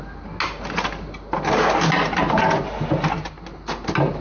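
Knocks, clicks and scraping of a plastic inkjet printer body being handled and shifted around on a table.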